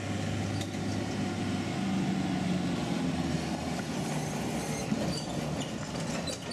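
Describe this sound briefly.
Pickup truck towing a livestock trailer driving past, its engine running steadily under the trailer's rattle.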